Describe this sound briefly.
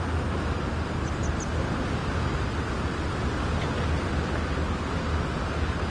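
Large cruise ship, the MSC Grandiosa, moving slowly into harbour: a steady deep rumble of its engines and propulsion, with a constant drone low in pitch under a broad wash of noise. A few faint high chirps sound briefly over it.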